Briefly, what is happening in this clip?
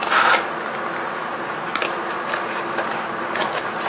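Cardboard box and paper packaging handled by hand: scattered light clicks, taps and scrapes.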